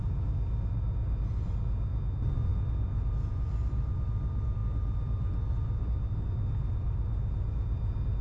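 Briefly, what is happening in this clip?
EMD SD40-3 diesel-electric locomotive under way, a steady low rumble of its two-stroke diesel engine mixed with wheels running on the rails.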